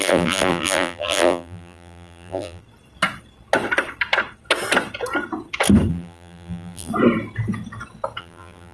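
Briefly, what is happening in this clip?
Ratchet wrench with a long socket extension turning a bolt on the cylinder head of a Toyota 2KD diesel engine.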